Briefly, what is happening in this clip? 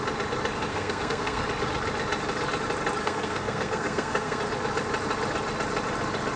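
AŽD 71 level-crossing warning bell, a classic electric bell, ringing continuously with rapid strokes while the crossing is closed.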